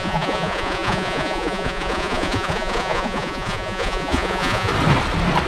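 Sea waves washing against granite shore rocks: a steady wash, rising briefly a little after five seconds in.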